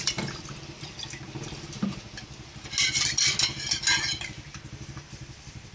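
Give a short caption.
Metal cooking utensils and dishes clinking and knocking, with two short, louder scraping noises later on.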